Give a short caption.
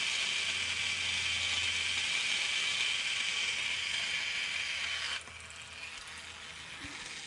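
Battery-powered K'nex motor driving a plastic K'nex gearbox, a steady whirring with the clatter of plastic gears meshing.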